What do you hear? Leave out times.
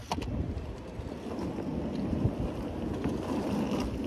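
Steady rumble of a moving vehicle.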